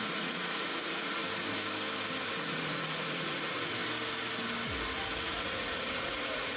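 A Workbee CNC router's 1.5 kW water-cooled spindle milling MDF with an end mill: a steady whine and cutting noise, with a low tone underneath that shifts a few times and slides down in pitch about five seconds in.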